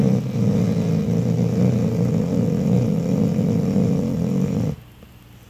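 Vizsla snoring in its sleep: one long, rough, low snore that starts suddenly and lasts about five seconds before cutting off abruptly.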